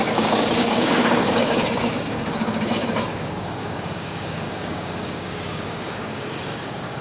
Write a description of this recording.
Men and machines at work on a road under the bridge. They're working on the public and private reconstruction after the Earthquake of 2009.